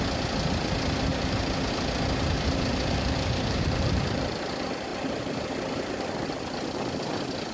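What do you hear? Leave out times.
Jet engines of a twin-engine widebody airliner at takeoff power.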